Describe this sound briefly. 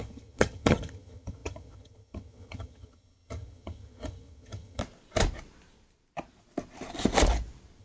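A cardboard shipping box being opened by hand: a small blade scraping through the packing tape, tearing and rustling of tape and cardboard, and scattered thumps against the box.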